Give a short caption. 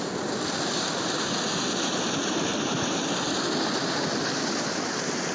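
The River Dee rushing through the frozen, snow-covered Linn of Dee gorge.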